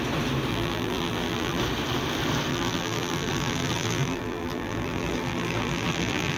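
HO-scale model train running past close by: the locomotive's electric motor hums and the wheels rumble along the track in a steady running noise. The higher part of the noise drops away briefly about three and a half seconds in, then returns.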